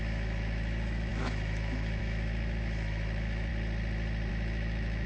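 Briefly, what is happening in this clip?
A backhoe's diesel engine runs steadily and loudly at an even speed, with a few faint knocks here and there.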